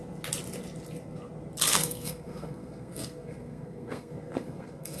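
Person biting into and chewing a crunchy hard-shell taco close to the microphone: a few sharp crunches, the loudest just under two seconds in.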